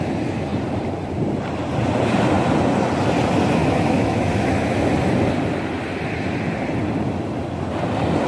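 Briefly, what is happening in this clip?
Small ocean waves breaking and washing up a sand-and-pebble shore.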